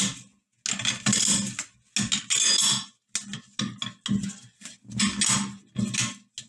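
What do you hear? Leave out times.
Springfield 1903 rifle receiver being screwed by hand onto the threaded breech of a new barrel, with irregular metal clicking and clattering as the threads turn and the parts are handled. This is a trial fit of the receiver against the barrel shoulder during barrel fitting.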